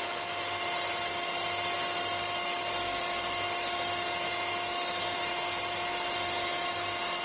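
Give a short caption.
Electric hand mixer running at a steady speed, its twin beaters whipping egg whites into a white foam in a glass bowl. The motor gives a steady whine.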